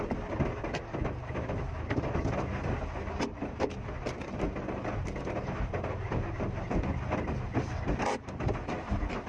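Heavy rain hitting the roof and windscreen of a car, heard from inside the cabin: a steady hiss with many sharp ticks, which cuts off abruptly near the end.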